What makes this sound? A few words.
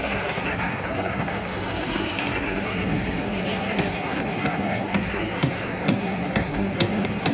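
motor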